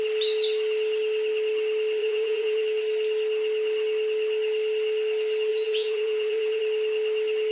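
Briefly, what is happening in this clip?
A steady pure tone near 432 Hz with a fainter wavering higher tone, under bird chirps from a jungle ambience: four clusters of short, high, downward-sliding notes.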